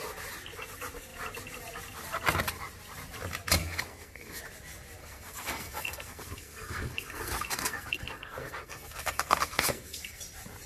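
German shepherd puppy panting while nosing and mouthing a rubber balloon, the balloon rubbing and bumping against his muzzle, with a few sharp knocks, two of them a little over a second apart early on and a quick cluster near the end.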